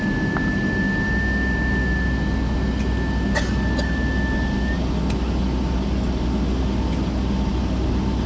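Steady cabin noise of a Boeing 757-200 taxiing: jet engines at idle under the hiss of the cabin air. A high steady whine stops about halfway through, and there is one brief click a little before it stops.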